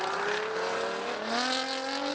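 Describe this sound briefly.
Cars accelerating hard one after another, engines revving up with climbing pitch and dropping back at gear changes, several times over.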